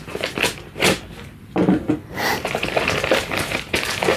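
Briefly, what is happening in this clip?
White plastic mailer bag crinkling and rustling as it is opened by hand and a small cardboard box is pulled out.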